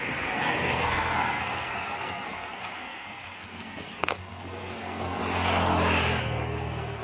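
Motor vehicles passing close by on a quiet road, one after another: a swell of traffic noise peaking about half a second in, then a louder pass about five and a half seconds in whose engine note drops as it goes by. A single sharp click about halfway through.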